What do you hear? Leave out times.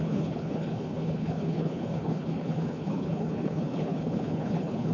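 Cessna 208 Caravan's Pratt & Whitney PT6A turboprop engine and propeller droning steadily in cruise, as heard inside the passenger cabin: a loud, even rumble with a strong low hum and a thin, steady high whine.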